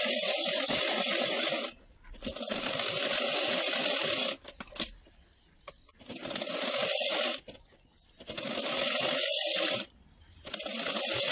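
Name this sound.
sewing machine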